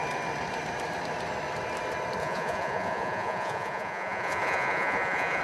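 Lionel O-gauge model trains running on their track: a steady whir of electric motors and metal wheels on rails, with scattered light clicks.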